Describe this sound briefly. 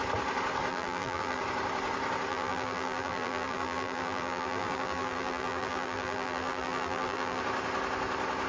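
Band sawmill running with a steady, even hum.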